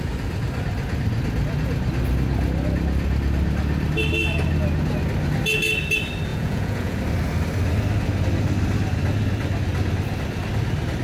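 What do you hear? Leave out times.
Street traffic running steadily.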